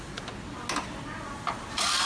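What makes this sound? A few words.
cordless drill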